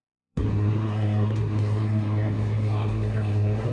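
Silence for about half a second, then people chattering over the steady low hum of an idling bus engine.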